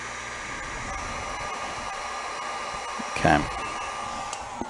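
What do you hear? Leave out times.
Heat gun running steadily, its fan blowing with a thin, steady whine, as it heats the phone's screen to soften the glass adhesive.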